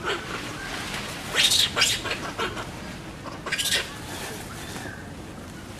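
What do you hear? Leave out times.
Monkeys squealing and screeching in several harsh, high-pitched bursts.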